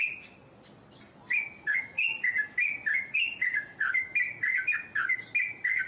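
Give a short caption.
Caged yellow-vented bulbul (trucuk) singing.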